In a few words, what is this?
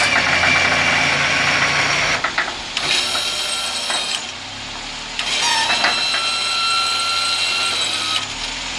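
hydraulic pump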